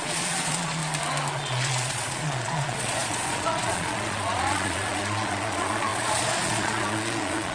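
Steady sizzling and crackling of bukkumi rice cakes frying in oil on a flat griddle, with voices in the background.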